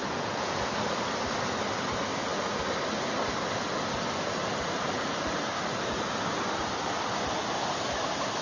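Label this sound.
river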